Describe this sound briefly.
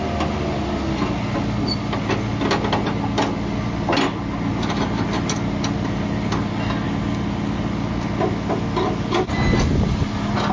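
An engine idling steadily under scattered sharp metallic clicks and clanks as flatbed strap winches are loosened and ratchet straps released from a load of wrecker bodies.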